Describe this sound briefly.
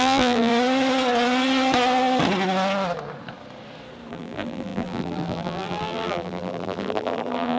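Ford Fiesta WRC rally car's turbocharged 1.6-litre four-cylinder engine revving hard, its pitch swinging up and down over and over.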